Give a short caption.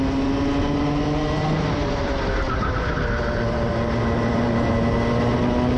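Two-stroke racing kart engine running hard.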